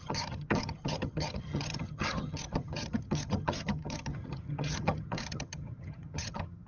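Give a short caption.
A small screw being driven by hand into wood with a screwdriver, fixing a bracket.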